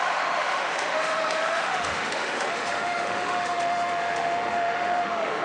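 Arena crowd applauding in a steady wash of clapping, with one long held call from the crowd standing out about halfway through.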